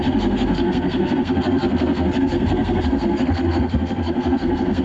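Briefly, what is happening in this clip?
O-scale model steam train running along the track, heard close up from a camera riding on it: a loud, steady rolling and gear noise.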